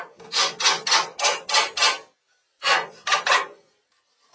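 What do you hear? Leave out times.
A hand tool scraping across wood in quick back-and-forth strokes, coming in bursts of three to six strokes with short pauses between.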